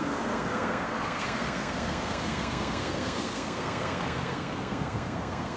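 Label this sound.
road traffic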